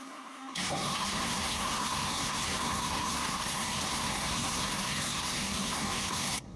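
Handheld shower sprayer rinsing feet over a pedicure foot-spa basin: a steady rush of spraying and splashing water. It starts suddenly about half a second in and cuts off shortly before the end.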